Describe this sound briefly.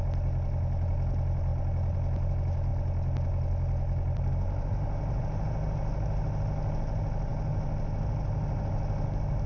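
Light aircraft's piston engine running steadily at low power, heard inside the cockpit.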